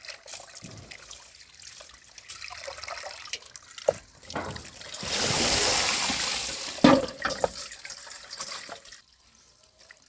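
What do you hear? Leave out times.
Water trickling and splashing as leafy greens are rinsed by hand in a metal basin, with water running in from a pipe.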